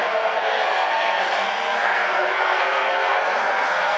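Several Outlaw Compact race car engines running hard at high revs together, a steady drone of overlapping engine notes as the pack circulates.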